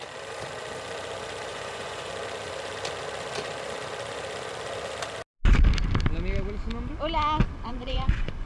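A steady hissing rush that cuts off abruptly about five seconds in. It is followed by a sharp loud knock, low wind rumble and people talking in Spanish.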